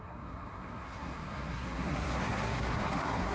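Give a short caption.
A London Northwestern Railway electric multiple unit passing through the station at speed.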